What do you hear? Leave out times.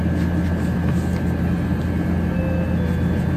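A steady low hum with a faint steady high tone above it, unchanging throughout.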